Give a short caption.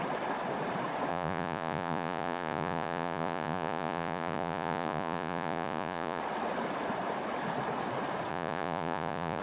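Small river rapids rushing steadily, an even wash of running water without a break.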